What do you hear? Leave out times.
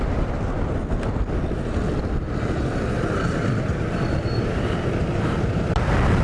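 Heavy wind rushing over the microphone of a Suzuki scooter riding at highway speed, around 80 km/h, with road and engine noise underneath.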